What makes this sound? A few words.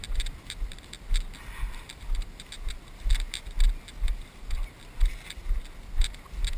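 footsteps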